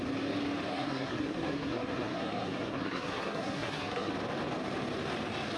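Several IMCA Modified dirt-track race cars' V8 engines running together around the oval, a steady drone with individual engine notes drifting up and down in pitch.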